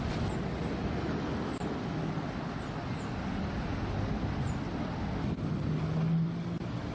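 Loud, steady rumble of motors and churning water on a flooded river, where water-pushing machines and boats are driving the current. A faint engine hum comes in about five and a half seconds in and rises in pitch.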